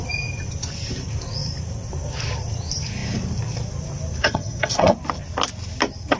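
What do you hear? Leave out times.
Scissors snipping through a paper sticker sheet.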